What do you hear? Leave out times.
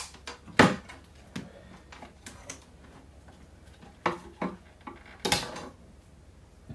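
Irregular sharp clicks, taps and scrapes of a metal screwdriver and other hand tools against the plastic base of an opened Withings Body Cardio bathroom scale, as a hot-glued battery is pried loose.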